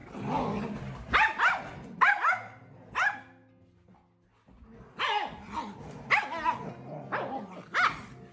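A dog barking repeatedly during rough play, in two runs of short, sharp barks with a pause of about two seconds between them.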